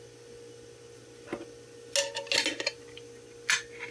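A spoon tapping and clinking against a bowl as turmeric powder is tipped out of it: one light tap, then a quick cluster of clinks about halfway through, and a sharper tap near the end. A faint steady hum sits underneath.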